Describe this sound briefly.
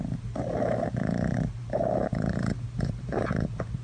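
Orange tabby kitten purring steadily while being stroked.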